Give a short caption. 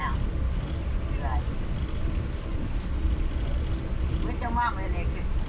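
Steady low rumble of an Amtrak passenger train running at speed, heard from inside the coach.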